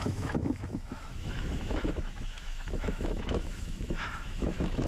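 Wind buffeting the camera microphone as a low rumble, with the rattle and knocks of a mountain bike riding over a rough dirt singletrack.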